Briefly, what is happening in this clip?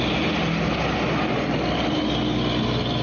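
Diesel engine of a Hino concrete mixer truck running steadily as the truck drives along the road toward the camera.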